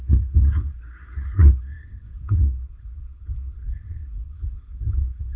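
Scattered soft, dull knocks and a faint papery rustle as hands handle a postcard and a marker pen on a desktop.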